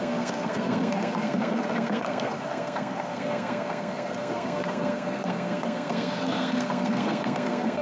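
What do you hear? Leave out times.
Small stick scraping and tapping against a board while mixing a thick paste, many light ticks and scrapes over a steady faint hum.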